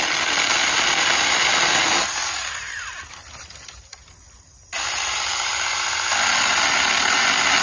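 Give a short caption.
A 4-inch battery-powered mini chainsaw cutting up branches in two runs.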